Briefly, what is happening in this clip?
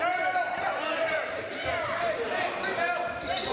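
Live basketball game sound in a gym: a basketball dribbled on the hardwood floor, with players and spectators calling out, echoing in the large hall.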